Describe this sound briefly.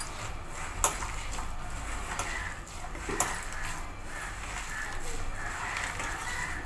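Batter of gram flour and mustard flowers being mixed by hand in a steel bowl: quiet, with a few sharp clicks scattered through.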